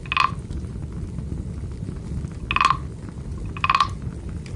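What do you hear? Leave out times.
Large carved wooden frog (frog guiro) rubbed along its ridged back, giving short, pitched croaks.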